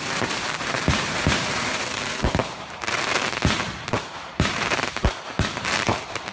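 Fireworks going off in an irregular series of sharp bangs, roughly two a second, over continuous crackling.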